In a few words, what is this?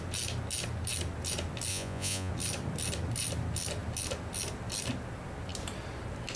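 ratchet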